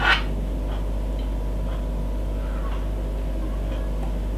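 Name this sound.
tongs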